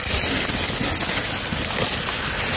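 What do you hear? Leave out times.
Dry winter bush crackling and rustling, with irregular snaps of twigs and grass, as African elephants browse and walk through it at close range.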